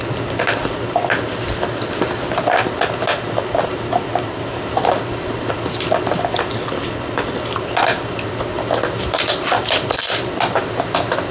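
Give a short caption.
Red plastic Paw Hide dog puzzle toy clattering and clicking irregularly as a puppy noses and paws at its sliding covers, pushing the toy around to get at hidden treats.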